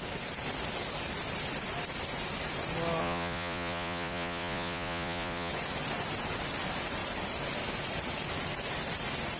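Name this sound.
rain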